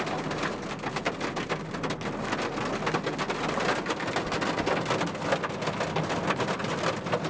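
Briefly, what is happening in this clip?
Hail and heavy rain pelting a truck's roof and windshield, a dense, steady patter of countless small impacts heard from inside the cab.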